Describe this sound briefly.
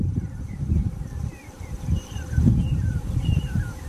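Wind buffeting the microphone in gusty low rumbles, with a bird giving short chirps over and over in the background.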